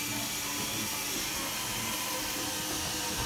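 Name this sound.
robot motor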